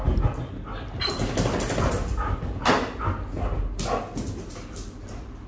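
Airedale and Welsh terriers playing, with short scattered barks and yips; the sharpest sound comes about two and a half seconds in.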